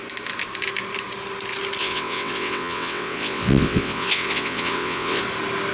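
Rapid plastic clicks and rattles of a transforming figure's parts and joints being pried apart and shifted by hand, with a dull thump about three and a half seconds in.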